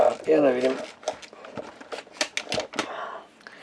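A few spoken words, then a string of small, sharp clicks and taps as a pod vape device is handled in the fingers, with a soft hiss near the end.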